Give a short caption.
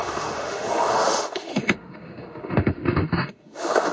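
Skateboard wheels rolling and scraping over concrete.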